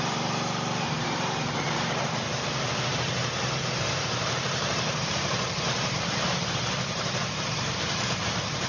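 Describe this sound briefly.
Top Fuel dragster's supercharged nitromethane V8 running a pit warm-up, loud and steady.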